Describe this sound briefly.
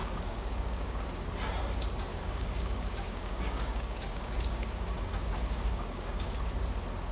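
Steady rain-like hiss with a low rumble underneath and faint scattered ticks.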